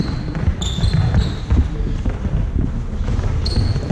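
Futsal being played in a sports hall: sneakers squeaking sharply on the floor a few times, mixed with the thuds of the ball being kicked and dribbled and players' feet on the court.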